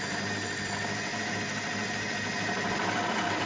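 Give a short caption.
Arçelik food processor motor running steadily as its blade grinds roasted peanuts into peanut butter.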